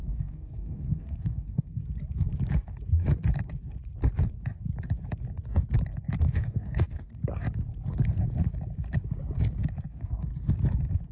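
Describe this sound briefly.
Underwater sound heard through a waterproof camera housing: a muffled, steady low rumble of moving water.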